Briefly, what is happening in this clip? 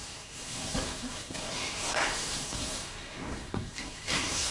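Cardboard shipping carton being handled and a boxed tablet pulled out of it and set down: scattered rustles, scrapes and light knocks.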